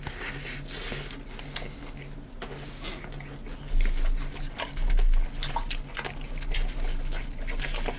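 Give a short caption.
Two people biting into and chewing hamburgers close to the microphone, a steady run of small clicky mouth sounds with occasional low thuds.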